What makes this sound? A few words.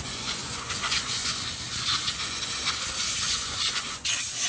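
air jet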